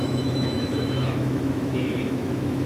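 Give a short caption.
Taiwan Railways EMU800-series electric multiple unit standing at the platform, giving a steady low electrical hum.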